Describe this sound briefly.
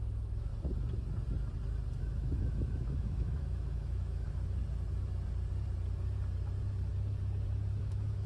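A 1982 DeLorean DMC-12 driving, its PRV V6 engine running with steady low road rumble, heard from inside the cabin.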